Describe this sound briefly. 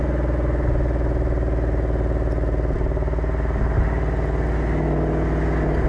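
5.0-litre V8 of a 2020 Ford Mustang heard from inside the cabin, its exhaust set to sport mode. It runs steadily while driving.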